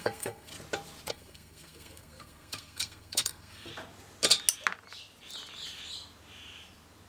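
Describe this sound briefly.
Metal parts of a Robin EC10 two-stroke engine clinking and knocking as it is taken apart by hand.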